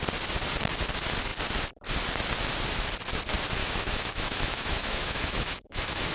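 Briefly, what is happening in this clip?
Steady hiss of a silent film soundtrack transfer, with a few sharp clicks and pops and several brief drop-outs to silence.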